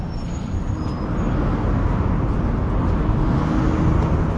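Road traffic going by: a steady rumble of car engines and tyres that grows gradually louder.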